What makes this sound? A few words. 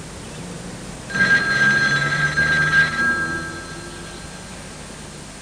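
telephone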